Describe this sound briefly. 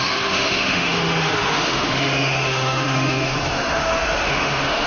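Several cadet racing karts' small two-stroke engines buzzing round the circuit, their pitch rising as they accelerate and falling as they brake, the notes overlapping.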